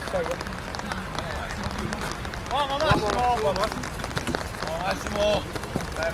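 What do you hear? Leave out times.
Footballers' shouts and calls during play on an artificial-turf pitch, in short bursts, over a steady background hiss.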